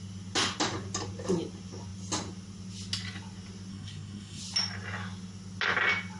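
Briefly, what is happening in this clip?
Steel cookware and utensils knocking and clinking as a pan is handled and set on a gas stove.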